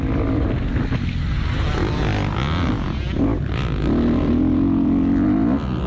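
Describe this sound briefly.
Dirt bike engine heard on board while riding a motocross track, revving up and easing off again and again as the rider accelerates, shifts and rolls off the throttle.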